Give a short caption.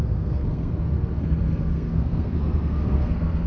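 Coach bus engine and road noise heard from inside the cabin: a steady low rumble.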